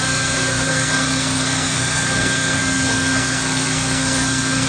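Hot-air blower of a BAK RoofOn R automatic roofing welder running steadily: a constant hiss with a steady whine.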